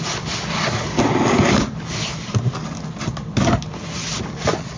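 A cardboard box being cut open: a scraping cut through the packing tape for about two seconds, ending in a sharp snap, then a few scattered knocks and rustles as the flaps are handled.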